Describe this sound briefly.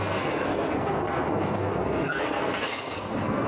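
Train cars rolling directly over the camera between the rails: a loud, steady rumble and rattle of steel wheels on the rails, with clicks and short high squeaks.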